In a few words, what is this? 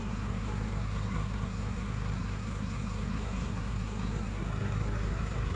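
engine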